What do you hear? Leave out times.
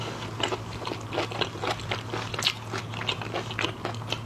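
Close-miked eating of a sauce-dipped shrimp: biting and chewing, with crunching and many small mouth clicks.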